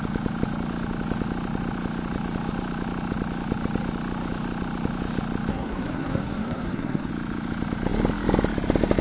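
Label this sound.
motorcycle engine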